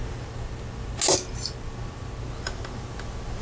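A single sharp mechanical click about a second in, then a fainter click just after and a few faint ticks, over a low steady room hum.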